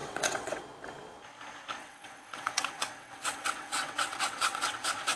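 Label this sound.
ratchet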